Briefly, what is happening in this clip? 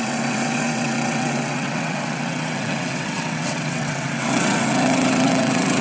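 Small engine of a ride-on greens roller running steadily as it rolls a golf green, its pitch shifting a little now and then.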